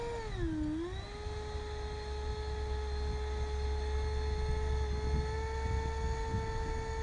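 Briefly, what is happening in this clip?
Motor and propeller of a radio-controlled Slowboat Water Maiden seaplane running with a steady whine.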